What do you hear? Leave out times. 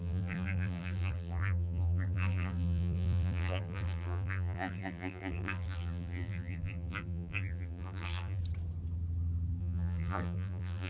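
Ducks calling in a pen, a string of short quacks and chattering calls coming in little clusters, over a low steady drone.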